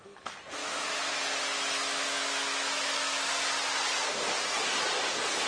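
Pressure washer spraying water onto a mountain bike frame: a click, then a loud steady hiss that cuts off suddenly near the end, with a faint steady hum under it for most of its length.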